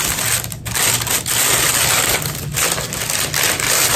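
Paper wrapping crinkling and rustling in the hands as it is unfolded from around an artwork, in uneven bursts.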